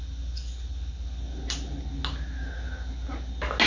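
A few scattered soft clicks and taps from handling a small cosmetic product's packaging, with a sharper, louder click near the end.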